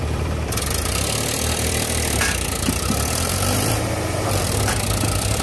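Diesel engine of a Powertrac Euro tractor running steadily at a low, even note, with a hiss joining in about half a second in.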